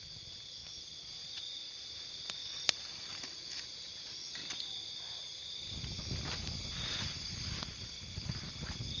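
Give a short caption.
Crickets chirring steadily at night, a faint, high, even drone.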